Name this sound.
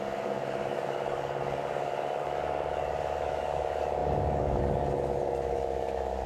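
jeep engine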